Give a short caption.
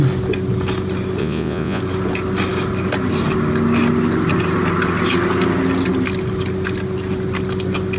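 Chewing a bite of toasted bread topped with chicken salad, with small crunches scattered throughout.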